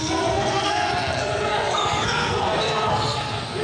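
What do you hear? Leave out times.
Basketball dribbling and bouncing on a hardwood gym floor, with indistinct players' voices throughout.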